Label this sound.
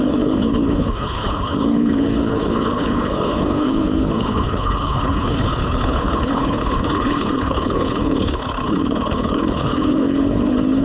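dirt bike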